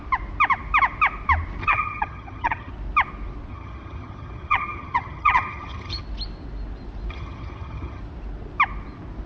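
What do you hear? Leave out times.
A flock of western jackdaws calling.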